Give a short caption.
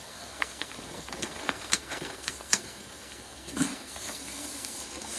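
Scattered light clicks, taps and rustles of hands handling parts inside an open camper fridge, over a steady background hiss.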